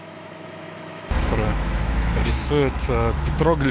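Low, steady rumble of city street traffic that starts abruptly about a second in, under a man talking; before that, only a faint hum.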